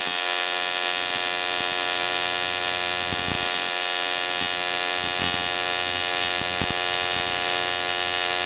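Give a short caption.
AC TIG welding arc on aluminum, from an HTP Invertig 221, buzzing steadily as a continuous bead is run, with scattered brief crackles.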